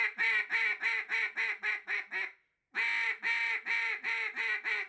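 Duck call blown in a descending greeting call: two runs of about ten quacks each, separated by a short break about two and a half seconds in. Each run opens with a longer quack, and the following notes get steadily shorter and quicker.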